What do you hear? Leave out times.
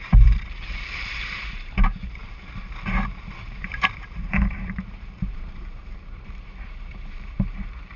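Skis sliding and carving on packed snow: a steady hiss of ski edges on the groomed run, broken by irregular knocks and clatter.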